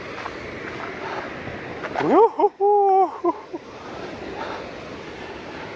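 Wind rushing over a body-worn microphone, a steady noise. About two seconds in, a short wordless vocal exclamation rises in pitch and is held for about a second.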